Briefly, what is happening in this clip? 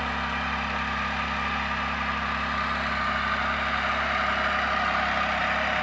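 2021 Can-Am Spyder F3 Limited's Rotax 1330 ACE inline three-cylinder engine idling steadily.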